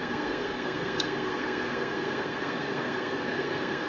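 Steady background hum and hiss of show ambience, with faint steady tones and a brief high click a little over a second in.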